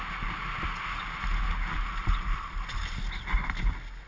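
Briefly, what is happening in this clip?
Downhill mountain bike (a Morewood Makulu) running fast down a dirt forest trail: a steady, rough rush of tyre noise and frame and chain rattle, with wind buffeting the helmet camera's microphone as a low rumble. A few sharp clicks or knocks from the bike stand out, spread through the run.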